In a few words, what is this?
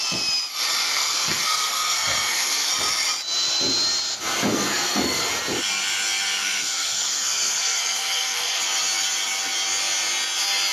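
drill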